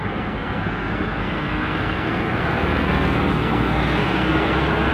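Diesel engine of a Mitsubishi Fuso truck running as the truck drives slowly past, getting steadily louder as it comes alongside.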